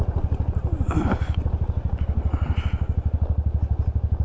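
Scooter's single-cylinder engine running steadily at low revs, an even rapid pulse, while it rides over a rough dirt track.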